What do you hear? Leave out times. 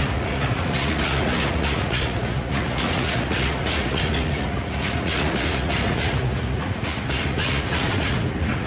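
Freight train of tank wagons rolling past with a steady low rumble, its wheels clacking again and again over the rail joints.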